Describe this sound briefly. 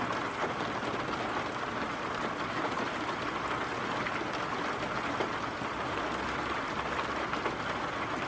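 Steady, faint rain falling, an even hiss without changes: the rain-sounds ambience laid under the narration.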